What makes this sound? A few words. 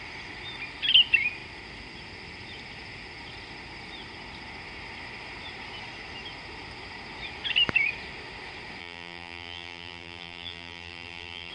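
bird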